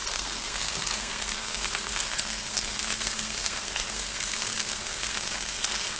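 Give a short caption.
Cheddar and mozzarella and sausages frying on a hot griddle plate: a steady sizzle with fine crackling as the cheese melts.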